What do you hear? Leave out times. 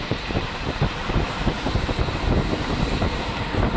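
Passenger train coach running at speed, heard from its open doorway.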